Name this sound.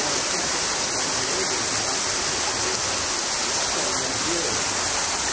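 rushing water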